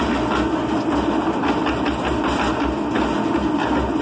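Concrete mixer running, its drum turning a wet load of water, lime and additives for plaster mortar: a steady mechanical drone with a light, irregular rattle.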